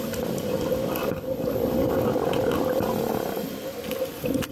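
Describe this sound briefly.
Underwater noise picked up through a dive camera's housing.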